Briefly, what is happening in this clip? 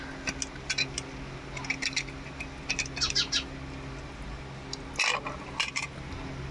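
Metal clatter of an aluminium pressure cooker.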